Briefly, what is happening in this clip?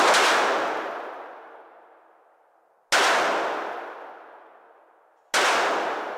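Three shots from a large-calibre revolver.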